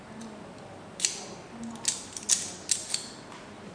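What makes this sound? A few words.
key and lock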